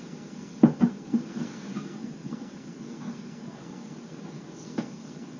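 Cardboard board-game box being closed and handled: its lid fitted on with a few quick knocks about a second in, and one more knock near the end.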